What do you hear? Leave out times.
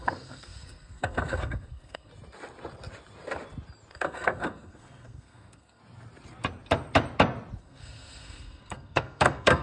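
Roof tiles knocking and clacking as they are laid and seated onto timber battens.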